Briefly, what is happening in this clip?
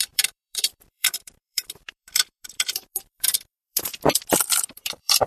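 Metal hardware being handled on the lathe's sheet-metal backsplash: irregular clicks and clinks with short spells of rattling and scraping.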